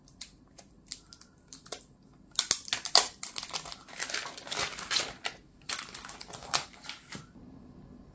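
Plastic packaging film crinkling loudly as it is handled and pulled off a new phone, after a few light clicks and taps. The crinkling starts about two and a half seconds in and dies down shortly before the end.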